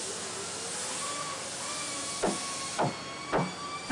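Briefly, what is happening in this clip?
Steady workshop hiss.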